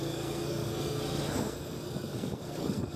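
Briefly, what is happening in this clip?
Motorcycle engine running steadily as it rides along, heavy with wind and road noise.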